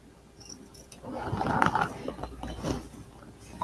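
Scissors cutting stabilizer on a bathing suit: a soft rustle of material with a few small snips, starting about a second in and lasting a couple of seconds.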